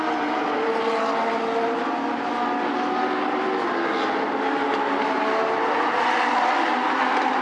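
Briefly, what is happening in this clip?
Several Legends race cars' four-cylinder Yamaha motorcycle engines running at speed around a short oval.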